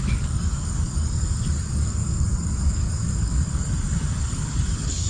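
Low, uneven rumble of wind on the microphone, with a steady high drone of insects behind it.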